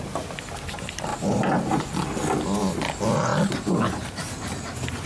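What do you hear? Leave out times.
Young puppies growling in play, in two spells.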